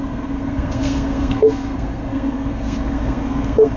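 A car's interior warning chime giving short single-pitched beeps about every two seconds, twice here, over a steady low hum.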